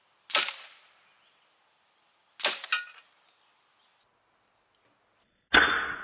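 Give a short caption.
Daystate Red Wolf .177 HP PCP air rifle firing a string of shots.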